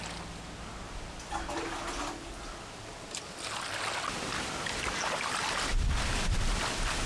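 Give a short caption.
Hands swishing and lifting leafy greens in a metal basin of water: irregular sloshing and splashing.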